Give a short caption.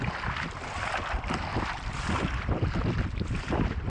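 Water rushing and splashing along a moving kayak's bow, recorded close to the water line, with wind buffeting the microphone in a steady low rumble.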